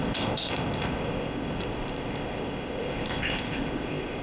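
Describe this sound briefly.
Light metal clicks and snips from small hand tools worked at an overlock machine while it is being threaded.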